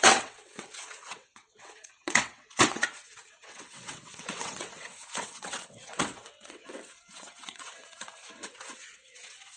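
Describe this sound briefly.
Cardboard toy packaging being pulled apart by hand: rustling and scraping with irregular sharp snaps and tears.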